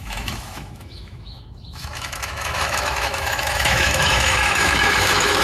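Floor jack being rolled across a concrete driveway, its steel wheels rattling steadily and growing louder as it comes closer.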